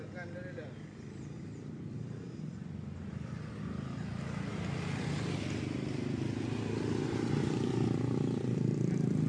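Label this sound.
vehicle engine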